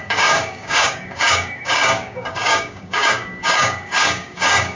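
Hand-sanding the freshly cut chamfer on a steel bicycle bottom bracket shell: even back-and-forth rubbing strokes, about two a second, smoothing the surface left rough by the facing cut.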